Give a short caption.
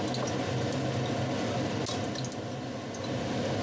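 Chicken sizzling and simmering in its sauce in an enamel frying pan over a steady low hum. Now and then a metal slotted spatula clicks and taps against the pan.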